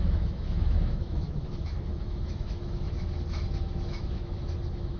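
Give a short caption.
Optare Solo bus heard from inside the passenger saloon while driving: a low engine and road rumble with frequent small rattles and knocks.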